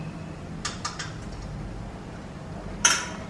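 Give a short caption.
Steel spatula scraping and clinking against a steel kadai while fried grated coconut is stirred, with scattered metal clicks.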